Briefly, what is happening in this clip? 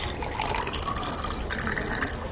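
Water poured into drinking glasses at a table.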